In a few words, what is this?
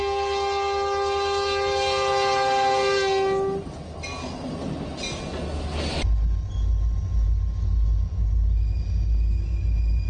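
diesel locomotive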